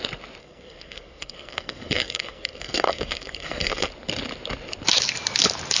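Irregular scraping, crackling and snapping of clothing and boots against rough conifer bark and dry branch stubs as a person climbs the tree, growing louder and busier about five seconds in.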